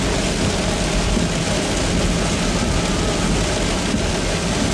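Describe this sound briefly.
Heavy rain pelting the car's windshield and body, heard inside the cabin as a dense, steady hiss over the low rumble of the car driving on the wet road.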